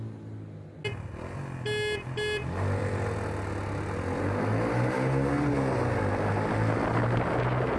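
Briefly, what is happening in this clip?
Onboard sound of a Honda CB150F's single-cylinder engine being ridden hard, under heavy wind noise on the microphone.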